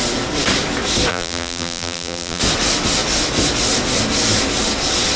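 Eraser wiping a whiteboard in quick back-and-forth strokes, about four a second, with a light knock about half a second in.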